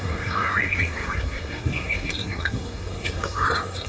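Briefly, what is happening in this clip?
Birds chirping faintly and on and off in the background, over a steady low hum. A few soft clicks come from hands working pumpkin seeds in a bowl.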